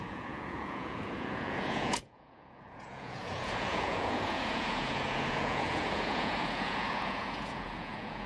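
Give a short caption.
Road traffic noise, a steady rush of passing vehicles.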